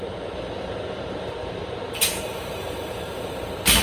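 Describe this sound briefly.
Long Island Rail Road M7 railcar running, heard from inside its restroom: a steady rumble with a few sharp clicks.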